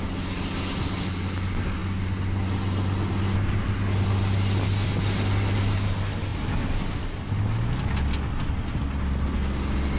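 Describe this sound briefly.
Renault Magnum 480 DXi truck's six-cylinder diesel running under load through an open, straight-through exhaust, heard from inside the cab while driving.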